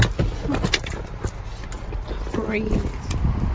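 A sharp knock about a quarter of a second in, then light clinks and jingling like keys or a dog's harness tags as someone moves around a car, with a short voice sound near the end.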